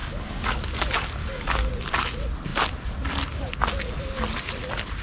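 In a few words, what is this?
footsteps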